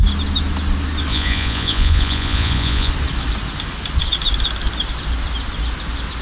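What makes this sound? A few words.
chicks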